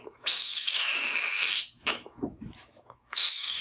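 A man steupsing: air sucked in through the teeth in a long hiss, twice. The first lasts about a second and a half and starts about half a second in; the second starts near the end. It is the Trinidadian steups, a sign of annoyance, disgust or disagreement.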